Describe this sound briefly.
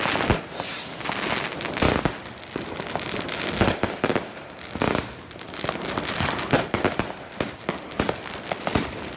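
New Year's fireworks and firecrackers going off all around.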